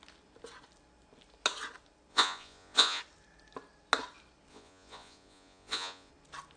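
Metal spoon stirring a thick mix of flaked fish, egg and flour in a plastic bowl. The spoon gives irregular sharp knocks and scrapes against the bowl every second or so.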